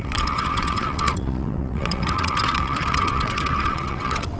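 Spinning reel being cranked as a small catfish is reeled in, its gears whirring with rapid clicking. It comes in two spells: about a second of cranking, a short pause, then about two and a half seconds more.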